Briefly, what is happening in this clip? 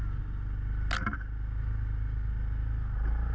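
ATV engine running steadily along a rough trail.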